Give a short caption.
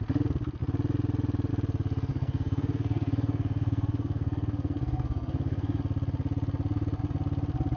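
Motoland Legend 300 motorcycle engine pulling steadily at low revs on a rough dirt trail.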